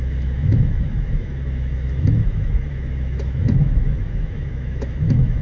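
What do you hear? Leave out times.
Audi RS6 C8's twin-turbo V8 idling, a steady low rumble heard from inside the cabin.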